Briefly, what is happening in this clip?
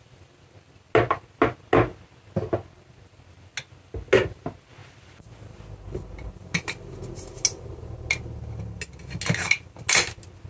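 Glass storage jars with bamboo lids and small wooden spoons being handled and set down on a plastic tiered rack.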